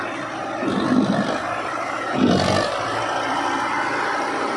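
Diesel tractor engine revved hard in two surges, about a second in and again midway, then held at high revs, puffing black smoke. It is driving the hydraulic tipper that raises the silage-loaded trailer.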